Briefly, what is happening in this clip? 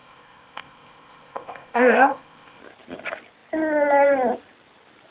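An eight-month-old baby fussing in three drawn-out, whining calls.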